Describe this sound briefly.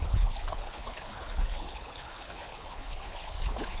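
River water running over a rocky bed, a steady gurgling and trickling, with several low muffled thumps against the microphone.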